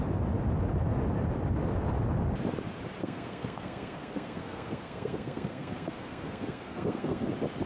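Wind noise on the microphone, a heavy low rumble, then after a cut about two seconds in, a steady hiss of wind and sea.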